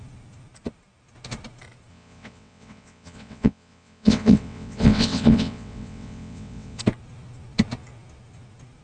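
Scattered clicks of a computer mouse and keyboard, some single and some in quick little clusters, over a faint low hum.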